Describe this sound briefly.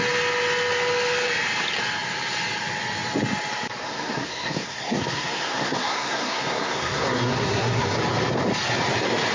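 Large log band sawmill running with a steady mechanical drone.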